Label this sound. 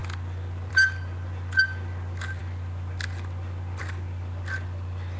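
pepper mill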